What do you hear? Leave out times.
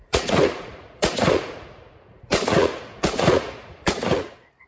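AR-15 rifle fired semi-automatically.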